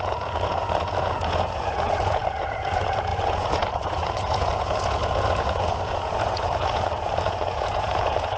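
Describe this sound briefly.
Electric skateboard riding offroad: its wheels rumble steadily over dirt and grass. A faint motor whine rises and falls in pitch with speed.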